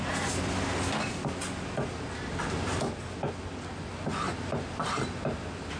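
Heavy Chinese cleaver chopping a soy sauce chicken on a thick wooden chopping block: a string of about ten sharp, irregularly spaced chops, coming faster in the second half. A steady low hum runs underneath.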